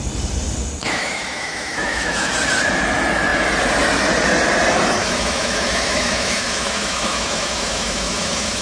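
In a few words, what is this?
cutting torch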